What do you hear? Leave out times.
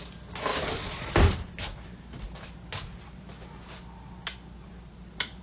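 Kitchen handling sounds.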